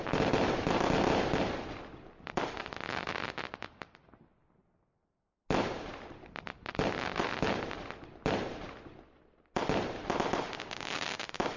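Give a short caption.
Aerial firework shells bursting one after another in a display: sharp bangs, often several in quick succession, each trailing off before the next.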